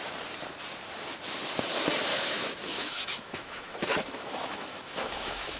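Hands handling dry kindling and split firewood: rustling and scraping with a few sharp knocks, loudest about two to four seconds in.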